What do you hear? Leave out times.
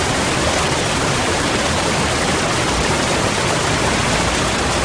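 Tall waterfall plunging from a cliff: a steady, unchanging rush of falling water.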